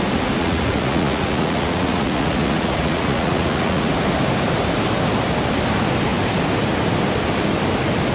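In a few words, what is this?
waterfall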